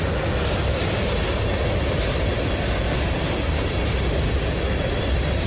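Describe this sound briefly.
Freight cars of a mixed manifest train rolling past, the steady rumble of their wheels on the rails running throughout. Thin high-pitched wheel squeals come and go over the rumble.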